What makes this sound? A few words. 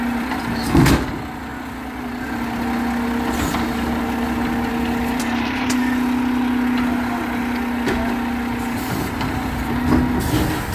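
garbage truck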